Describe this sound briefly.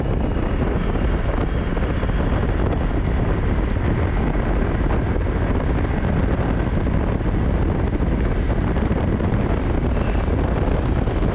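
Steady wind rush over the microphone of a motorcycle on the move, with the bike's engine and road noise running underneath as a faint whine.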